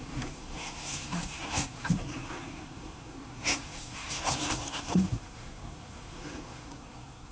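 Handling of a 4-litre plastic engine oil jug in gloved hands: scattered light rustles and taps as it is lifted and turned, with one louder low knock about five seconds in.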